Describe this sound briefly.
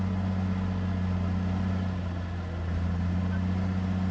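Heavy diesel engine of a construction machine running steadily with a low drone.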